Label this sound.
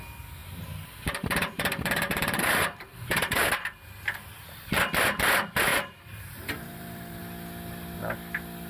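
air hammer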